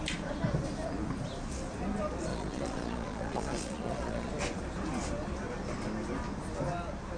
recorded with binaural microphones
Bratislava, Slovakia, 26 October